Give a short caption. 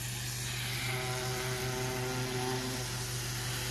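Pressure washer spraying a high-pressure water jet against a brick wall: a loud, steady hiss over the steady hum of the machine's engine.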